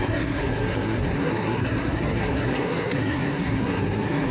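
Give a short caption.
A steady noise with a faint low hum underneath, even throughout with no clear events.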